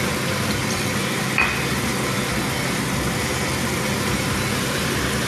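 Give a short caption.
Ground beef sizzling in a hot wok as it is stir-fried, with a handful of sharp clicks as the wooden spatula knocks the pan. A low steady hum runs underneath.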